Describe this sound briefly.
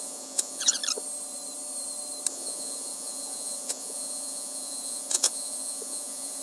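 Dremel rotary tool running at high speed with a steady whine, grinding the leftover spot-welded tabs off the ends of 18650 lithium-ion cells. Scattered sharp clicks come through as the bit works the metal.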